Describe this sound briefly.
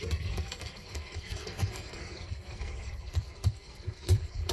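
Filleting knife working along the bones of a pollock.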